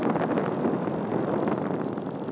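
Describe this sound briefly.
Wind rushing over the microphone of an iPhone carried aboard a radio-controlled glider in flight: a loud, steady rush.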